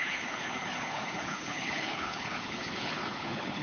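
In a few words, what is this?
jet airliner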